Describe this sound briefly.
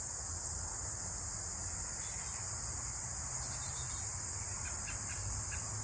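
Steady high-pitched insect chorus, with a few short bird chirps.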